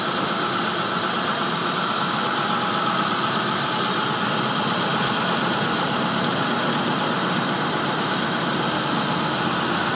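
A brine truck's engine idles steadily, giving an even mechanical hum mixed with hiss that does not change.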